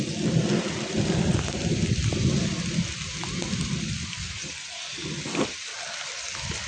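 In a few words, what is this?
microphone noise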